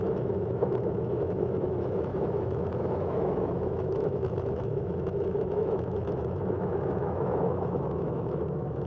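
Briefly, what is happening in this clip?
Steady road and wind noise on a moving bicycle, with a constant low hum and rumble.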